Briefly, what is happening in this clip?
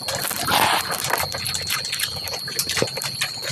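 Close-up eating by hand: wet chewing and lip smacking on mouthfuls of rice and dal, with sharp little clicks of fingers mixing rice on a steel plate, in an irregular series. A faint steady high-pitched tone runs underneath.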